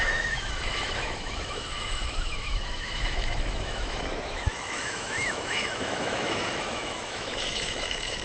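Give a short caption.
Large spinning reel's drag screaming as a hooked shark takes line: a steady high whine, with wind and surf wash underneath.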